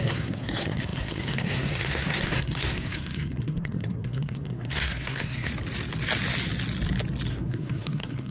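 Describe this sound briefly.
Irregular rustling and crinkling of the phone being handled and rubbing against clothing close to the microphone, over a steady low hum of building machinery.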